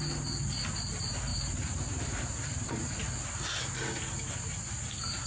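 Crickets chirping: a rapid pulsed chirp, about five a second, stops about half a second in and starts again near the end, over a steady high insect trill. A couple of soft knocks are heard midway.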